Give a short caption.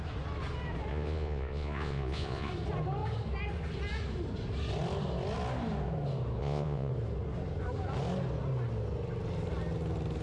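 An engine running steadily and revving up and down several times.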